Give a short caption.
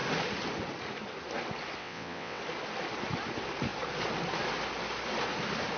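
Sea water washing against a rocky shore, with wind buffeting the microphone.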